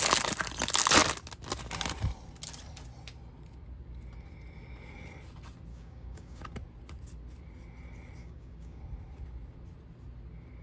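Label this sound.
card pack wrapper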